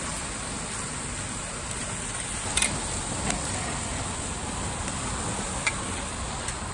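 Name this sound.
grill sizzling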